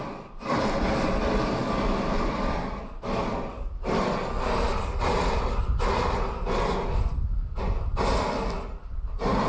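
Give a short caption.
Handheld gas torch blasting flame onto chiles on a kettle grill to blister their skins. Its rushing, rumbling noise comes in repeated surges with brief dips between them.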